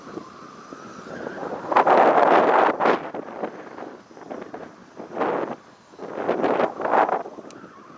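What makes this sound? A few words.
wind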